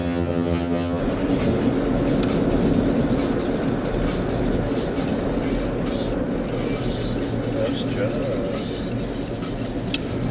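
Steady road and engine noise inside the cabin of a car driving along a city street.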